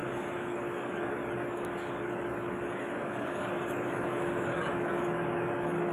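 Steady din of a steel-melting furnace shop: a dense, loud noise with a constant mid-pitched hum, while the furnace area blazes with fire and smoke.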